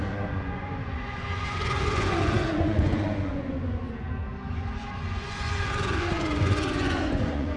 Silverstone Circuit, Towcester, UK - british motorcycle grand prix 2022 ... moto two ...
british motorcycle grand prix 2022 ... moto two free practice two ... inside maggotts ... dpa 4060s clipped to bag to zoom h5 ...